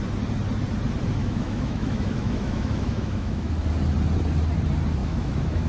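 Passenger ferry's engines running steadily at cruising speed, a continuous low drone under the rush of water churned up in the wake.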